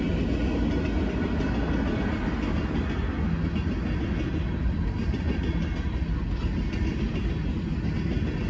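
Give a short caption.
Freight train passing close by: a string of mixed freight cars rolls past on steel wheels on the rails in a steady, loud noise.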